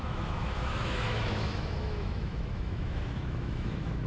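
Wind rushing over the camera microphone on a moving Honda ADV160 scooter, with its engine running underneath as a steady low drone. About a second in, an oncoming truck passes, bringing a swell of hiss from tyres on the wet road that fades within a second.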